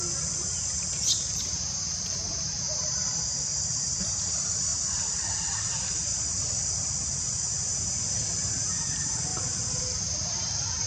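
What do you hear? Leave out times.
Steady high-pitched chorus of insects, with a few short falling chirps.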